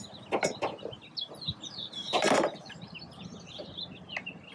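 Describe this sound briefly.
Handling noises of a plastic rifle hard case being shifted and lined up on a roof rack's rails.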